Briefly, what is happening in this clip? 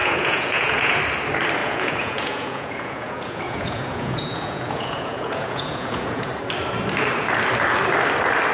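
Table tennis balls clicking off bats and tables at many tables in play, over a murmur of voices in a large hall.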